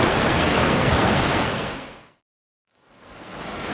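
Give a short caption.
Ocean surf.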